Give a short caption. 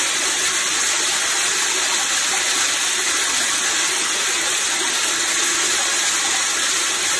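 Small mountain waterfall splashing steadily onto rocks and a shallow pool, an even, unbroken hiss of falling water.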